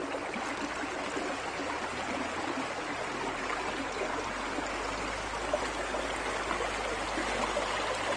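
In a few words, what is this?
stream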